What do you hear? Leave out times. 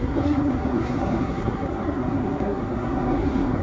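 Diesel locomotive hauling a train slowly past, its engine running with a steady hum that grows louder as the train draws near.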